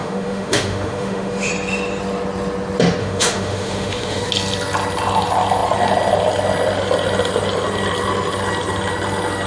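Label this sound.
coffee machine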